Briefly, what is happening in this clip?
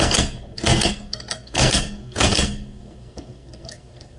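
1925 AEG Mignon 4 index typewriter being typed on.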